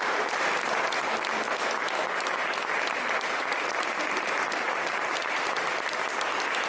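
Audience applauding, many hands clapping together, a little louder at the start and then holding steady.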